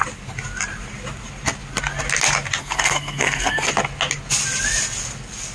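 Crinkling and crackling of a silver anti-static plastic bag as a small meter is pulled out of it. The crackles bunch up in the middle.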